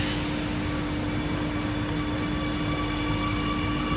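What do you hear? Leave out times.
Inside an Alstom Metropolis C830C metro car pulling away and accelerating: a steady hum.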